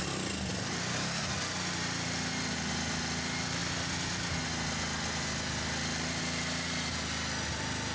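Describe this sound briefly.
Small single-cylinder motorcycle engine running on a makeshift bottle fuel feed.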